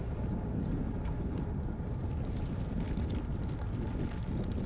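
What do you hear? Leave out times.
Wind buffeting the microphone of a camera on a moving bicycle: a steady rush, with the rolling noise of the bike's tyres underneath.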